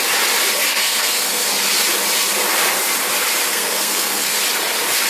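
Hydrobath spray nozzle running, a steady hiss of pressurised water spraying onto a Basenji's short coat, over a faint steady hum.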